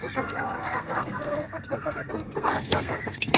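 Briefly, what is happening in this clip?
A flock of Kadaknath chickens clucking and calling continuously.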